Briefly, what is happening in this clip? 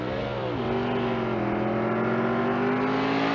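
Car engine revving up and holding at speed.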